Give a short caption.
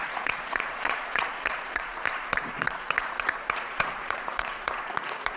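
Audience applauding.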